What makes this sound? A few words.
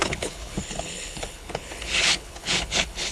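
kitten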